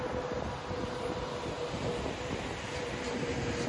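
Train running past close by: wheels rumbling on the rails, with a steady whine over it.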